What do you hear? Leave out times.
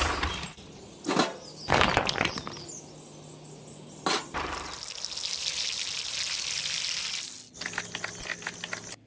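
Hand work on a miniature brick build: wet cement mortar scraped and spread with a small tool, and tiny bricks set down with light clicks and taps, in several short clips.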